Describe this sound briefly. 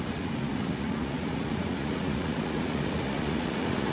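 NMBS/SNCB MS96 electric multiple unit pulling into a station platform: a rumble of wheels and running gear that grows as the train rolls alongside.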